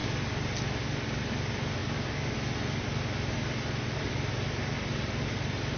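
Steady low hum with a hiss over it, unchanging throughout, and one faint click about a second in.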